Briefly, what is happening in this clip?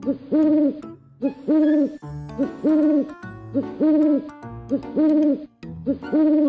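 Owl hooting.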